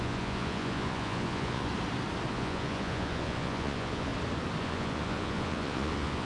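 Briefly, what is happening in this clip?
Steady rush of a stream's small waterfall: an even hiss of falling water with no breaks.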